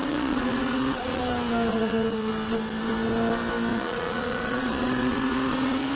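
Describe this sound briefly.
Race car engine heard from the open cockpit at racing speed.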